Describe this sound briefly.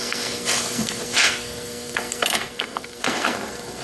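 Metal clinks, clicks and knocks from a Logan lathe's apron and the tools used on it as it is unbolted and worked free of the carriage.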